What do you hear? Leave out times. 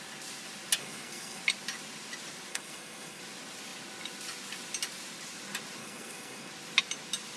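Paper cup lid machine's mechanism running.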